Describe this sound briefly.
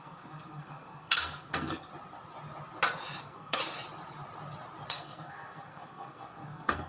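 A slotted metal spatula knocking and scraping against a metal kadai as roasted garlic is scooped out.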